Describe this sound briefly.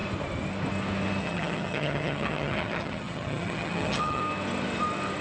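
Liebherr R976 crawler excavator working: its diesel engine runs under load and its hydraulics whine as the bucket digs into rock and soil, with stones scraping and clattering against the steel bucket.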